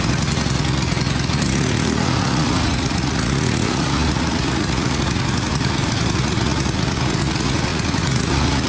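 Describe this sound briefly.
A go-kart's Predator small engine, built by DRE Horsepower, running steadily on the stand.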